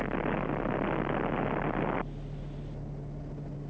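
Quest Kodiak 100's turboprop engine and propeller running at takeoff power during the takeoff roll, a loud steady rush of noise. About two seconds in it drops abruptly to a quieter, steady hum.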